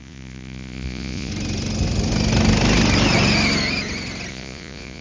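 A John Deere riding lawn mower souped up for speed, its engine running hard as it comes closer, loudest about two and a half seconds in, with a high whine that drops in pitch as it passes, then fading.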